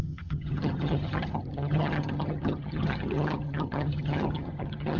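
Low wind rumble on the microphone, then from about a second in a small metal skiff being rowed: oars dipping and splashing and water slapping the hull in an irregular stream.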